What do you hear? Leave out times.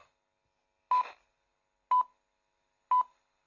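Radio Rossii's hourly time signal played through a portable radio's speaker.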